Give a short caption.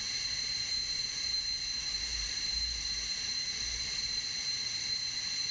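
SEPECAT Jaguar's Rolls-Royce Turbomeca Adour turbofan running steadily on a ground run: a loud, high, even whine over a low rumble.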